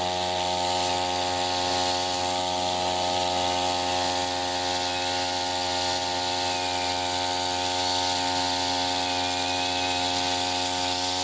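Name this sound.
brush cutter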